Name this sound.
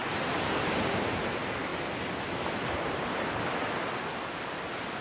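ocean waves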